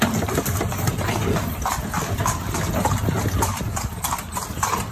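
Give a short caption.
A horse's hooves clip-clopping steadily on stone paving as it pulls a metal carriage.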